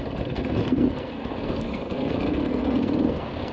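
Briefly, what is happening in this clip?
Dirt bike engine revving up and down at low speed while it climbs over loose rock, with scattered knocks.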